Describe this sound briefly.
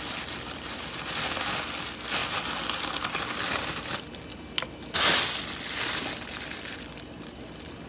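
A disposable plastic glove crinkling as wet noodles are tossed by hand in spicy sauce in a glass bowl, with small squishing and clicking noises.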